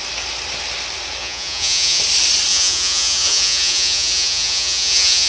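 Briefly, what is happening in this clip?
Ground pork sizzling in a pan as the last of its cooking liquid boils off and it fries in the fat it has released.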